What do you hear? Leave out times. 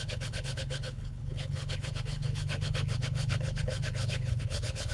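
Bamboo being sanded.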